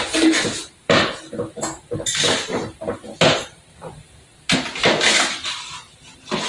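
Objects being picked up and set down on a plastic drawer unit: a few sharp knocks and clatters with rustling between them.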